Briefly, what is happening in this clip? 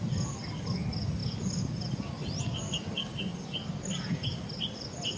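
Insects chirping outdoors in a steady, fast pulsing rhythm.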